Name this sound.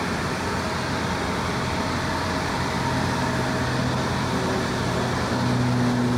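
jet engine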